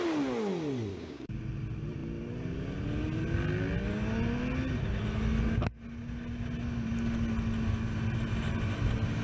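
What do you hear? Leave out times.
Sport motorcycle engine revved hard in neutral.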